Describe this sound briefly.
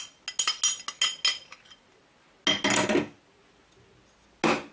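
A metal spoon clinks and taps against a mixing bowl as butter is added and knocked off it, in irregular clicks and knocks.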